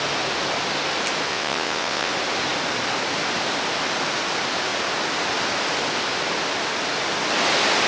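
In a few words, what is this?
river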